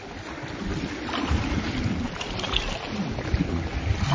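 Wind rumbling unevenly on the microphone, with a faint wash of sea water around the boat.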